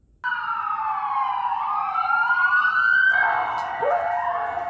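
Emergency vehicle sirens wailing: several overlapping tones glide up and down, and about three seconds in a steadier held tone takes over.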